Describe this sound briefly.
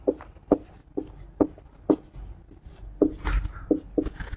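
Marker pen writing on a whiteboard.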